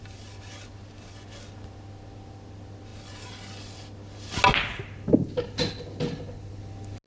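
Snooker balls clicking during a hard screw-back shot on the black: one sharp, ringing click about four seconds in, then several softer knocks over the next second and a half.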